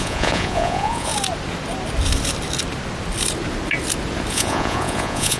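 Small knife slicing an onion held in the hand: a faint, irregular series of short crisp cuts, with one sharper click about three and a half seconds in.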